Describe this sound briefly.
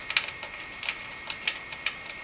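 Irregular small clicks and taps of screws and a screwdriver as a CPU water-cooler pump's retaining ring is loosely screwed down, a turn on each screw, over a faint steady high whine.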